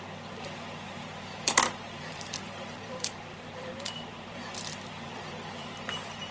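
Sharp clicks and taps of a small knife and pomegranate against a ceramic plate as the fruit is scored and broken open by hand. The loudest is a double clack about two seconds in, with smaller taps after it, over a steady low hum.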